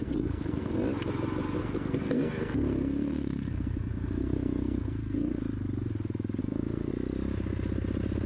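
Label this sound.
dirt bike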